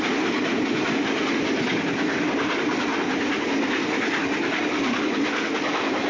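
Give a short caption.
Passenger carriage of a steam-hauled train rolling out of a station, heard from inside the carriage: steady running noise of the wheels on the rails.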